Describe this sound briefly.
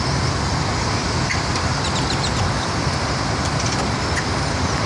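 Steady traffic noise from a busy highway, with a few short, sharp calls from a large flock of birds flying over and perching nearby.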